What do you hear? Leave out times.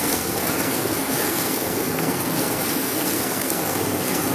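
Chopped onions frying in hot oil in a nonstick kadai: a steady sizzling hiss.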